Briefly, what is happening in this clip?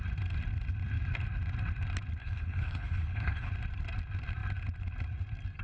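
Steady low wind rumble and tyre-and-road vibration picked up by a handlebar-mounted camera on a moving Langster road bike.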